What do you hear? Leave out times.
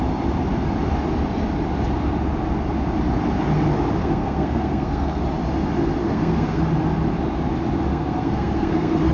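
Passenger coaches of a diesel-hauled train rolling past with a steady rumble and rush of wheels on rail.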